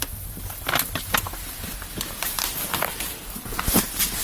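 Handling noise: scattered light knocks and clicks as things are moved about, with one sharp click about three seconds in.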